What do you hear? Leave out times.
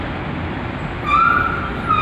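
A siren-like wailing tone in two bouts, holding high, dipping and sliding down in pitch.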